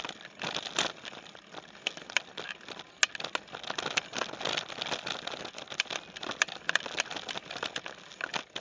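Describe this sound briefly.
Specialized Stumpjumper mountain bike ridden over dirt singletrack, heard from a frame-mounted camera: tyre noise on the dirt with a constant rattling and clicking of the bike.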